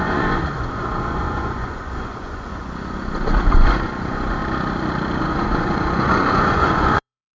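Bajaj Pulsar NS200 motorcycle being ridden on a wet road, its single-cylinder engine running steadily under wind noise on the helmet camera's microphone. A loud low thump comes a little before four seconds in, and the sound cuts off suddenly about seven seconds in.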